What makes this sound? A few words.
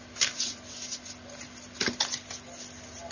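playing cards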